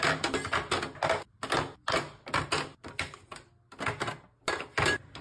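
Rapid, irregular clacking of plastic skincare bottles and caps being handled and set down in a clear acrylic organizer, about fifteen sharp knocks at two to three a second.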